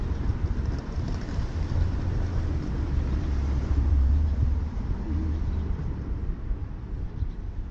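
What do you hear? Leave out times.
Outdoor street noise.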